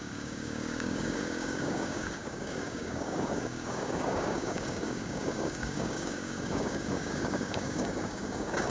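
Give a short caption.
BMW F800GS motorcycle's parallel-twin engine pulling up a rough dirt track, its revs rising and falling as the rider works the throttle.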